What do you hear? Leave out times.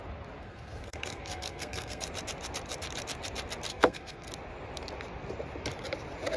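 Plastic food packets and a bread bag crinkling and rustling as they are handled and torn open.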